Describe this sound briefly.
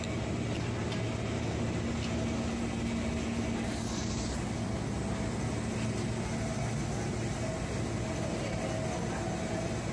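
Steady hum of an electric commuter train standing at a station platform, its onboard equipment running, with several low tones held level throughout.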